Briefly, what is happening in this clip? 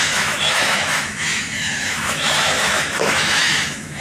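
A man's faint, hard breathing from exertion, breaths coming in soft irregular swells.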